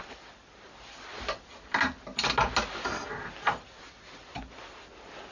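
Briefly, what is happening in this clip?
Steel pipe wrench turning an oiled bicycle bottom-bracket cone on its spindle held in a vise, giving bunches of sharp metallic clicks and creaks as the jaws bite and shift on the cone.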